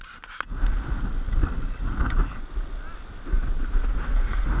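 Wind rumbling on the camera microphone: a steady low rumble that drops out for about half a second at the start.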